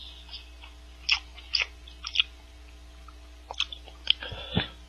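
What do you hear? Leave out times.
Close-miked eating of instant cup ramyeon.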